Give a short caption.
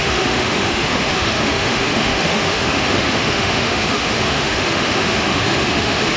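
Small creek cascade pouring over a rock ledge into a pool: a steady, even rush of falling water.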